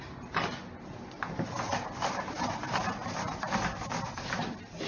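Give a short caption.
Paint roller rolled back and forth over a textured drywall patch, putting on primer: a soft, uneven rubbing with many small clicks.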